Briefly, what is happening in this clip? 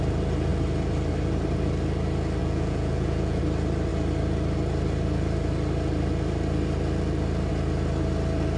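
Greens mower engine running steadily at a constant speed while mowing a putting green.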